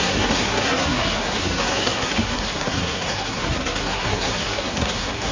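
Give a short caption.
Rain falling on a car's roof and windshield, heard from inside the cabin: a dense, steady patter of many small drops.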